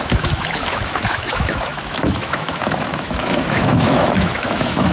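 Small waves lapping at the shore around a beached canoe, with wind, and a few sharp knocks and rustles as a pack is handled in the canoe.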